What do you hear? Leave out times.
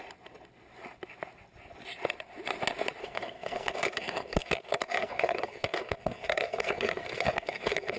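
Rustling, scraping and many small clicks from a camera strapped to a husky as the dog moves through grass and leafy brush beside a chain-link fence. The noise comes and goes in waves as the dog moves and pauses.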